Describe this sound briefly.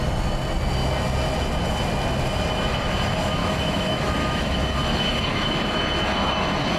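Four jet engines of an Ilyushin Il-76 cargo plane at takeoff power: a steady dense rush with a high whine.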